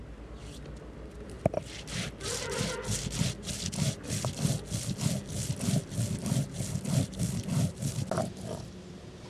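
Stone roller rubbed back and forth over a flat grinding stone (sil-batta), crushing cumin and coriander seeds into masala paste. A quick run of scraping strokes, about four a second, starts about one and a half seconds in and stops about eight and a half seconds in.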